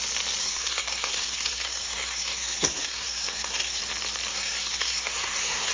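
Beef roast searing in hot avocado oil in an enameled cast-iron Dutch oven: a steady sizzle with fine crackling, and one sharp click about halfway through.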